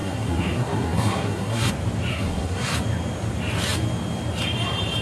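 Drawing strokes on a thermocol (expanded polystyrene) sheet: the drawing tip rubs and scratches across the foam in a series of short strokes, roughly one a second.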